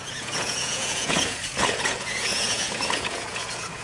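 R/C monster truck's electric motor and gears whining, the pitch rising and falling with the throttle, with two sharp knocks about one and a half seconds in.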